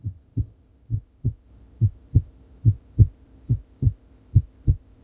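A heartbeat: pairs of low lub-dub thumps repeating steadily, about 70 beats a minute.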